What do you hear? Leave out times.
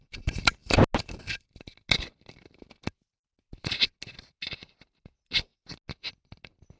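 Close handling noise from an earphone-cable microphone being fiddled with by hand: irregular scratching and rubbing broken up by many small clicks, with a couple of short pauses.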